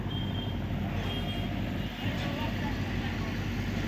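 Diesel engine of a JCB backhoe loader running steadily close by, with two short high beeps in the first two seconds.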